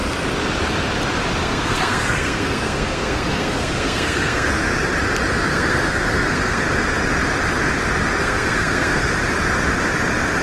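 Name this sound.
waterfall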